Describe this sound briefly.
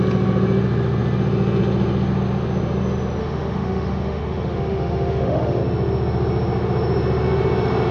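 Vredo VT5518-3 self-propelled slurry applicator's Deutz V8 engine running steadily under load as the machine drives across the field with its disc harrow working.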